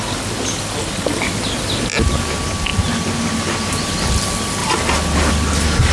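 Eggs and an aluminium cooking pot being handled: a few light clicks as eggs are set in the pot, and one sharper knock about two seconds in.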